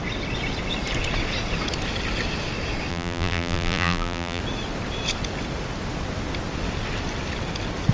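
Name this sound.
fishing reel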